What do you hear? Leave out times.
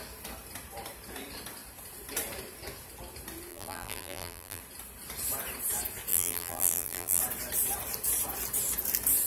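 Indistinct voices talking in the background throughout.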